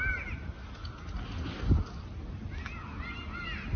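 A bird calling in two short runs of arching, rising-and-falling chirps, one near the start and one about two and a half seconds in, over a low rumble.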